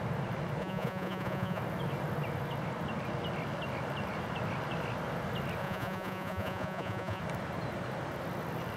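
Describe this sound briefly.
Distant twin-engine jet airliner idling on the runway, a steady low hum and hiss.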